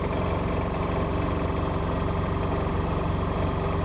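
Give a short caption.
Golf cart engine running steadily as the cart drives.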